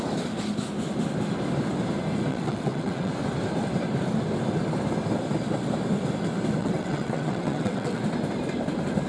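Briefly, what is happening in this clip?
Freight train wagons rolling past close by at speed: a steady loud rumble with the rapid clatter of wheels on the rails, as a string of tank cars gives way to covered wagons.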